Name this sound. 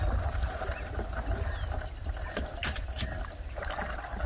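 wind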